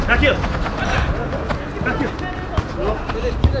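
Players calling and shouting across a soccer pitch, with the sharp thud of a football being kicked near the end.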